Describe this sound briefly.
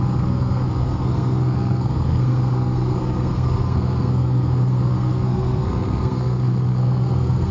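Steady drone of a Piper Lance's six-cylinder Lycoming engine and propeller in flight, heard inside the cabin, with a strong low hum and no change in pitch.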